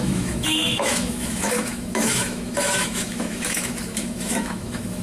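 Wooden spatula scraping and knocking in a nonstick frying pan as fried dried red chillies are lifted out onto a steel plate: irregular knocks and scrapes, with a faint sizzle of hot oil underneath.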